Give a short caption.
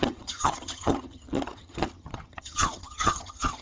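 Close-miked crunching of hard ice cubes being bitten and chewed: dense, rapid cracks and grinding as the ice breaks between the teeth.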